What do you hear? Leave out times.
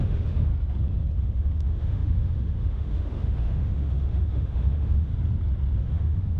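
Loud, steady wind rumble on the microphone, with a small outboard-motor skiff running at speed across the water.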